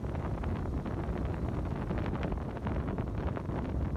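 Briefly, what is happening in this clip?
Wind buffeting the microphone of a moving motorbike: a loud, steady rush with a deep rumble and quick crackling gusts.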